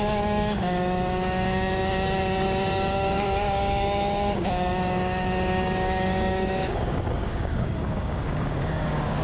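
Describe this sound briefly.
Racing kart engine running hard at speed, its note climbing repeatedly as the kart accelerates and dropping back between the climbs, with wind rushing over the onboard microphone.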